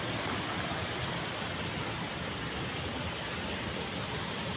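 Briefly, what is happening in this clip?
Rushing water: a steady, even roar with no change.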